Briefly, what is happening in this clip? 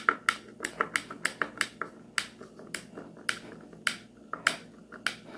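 Screwdriver turning a screw by hand into a plaque's back plate.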